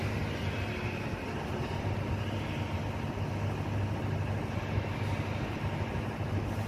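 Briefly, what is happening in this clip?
Cummins diesel generator set starting up and running with a loud, steady low drone.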